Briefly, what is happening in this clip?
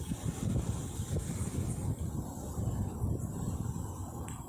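Road and engine noise of a moving car.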